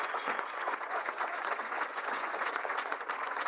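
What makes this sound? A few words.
crowd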